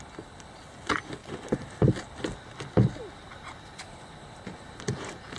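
Metal snips cutting through the cured fiberglass-cloth overhang on the edge of a fiberglass seat: a series of separate sharp snaps and crunches, the loudest about one, two and three seconds in, then fainter cuts near the end.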